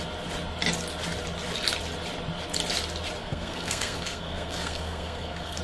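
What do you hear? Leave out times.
Slime being kneaded and squeezed by hand, giving irregular soft wet squelches and little pops over a faint steady low hum.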